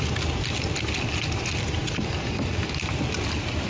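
A steady low rumble with scattered light clicks and taps through it.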